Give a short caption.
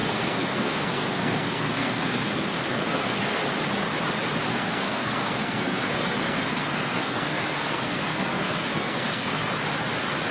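Steady rushing of water falling down a wall fountain into its pool, an even hiss-like wash with no breaks.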